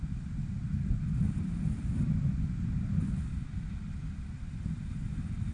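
Wind buffeting an action camera's microphone during a tandem paraglider flight: a steady, unsteady low rumble.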